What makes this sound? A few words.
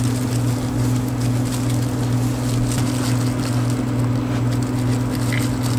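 frying oil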